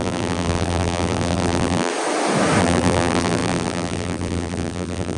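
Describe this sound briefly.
Ocean surf breaking along a sandy beach.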